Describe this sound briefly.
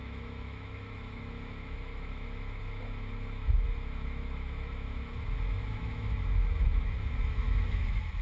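A 2001 Subaru Impreza 2.5RS's flat-four engine idling steadily, heard through a camera mounted on the outside of the car.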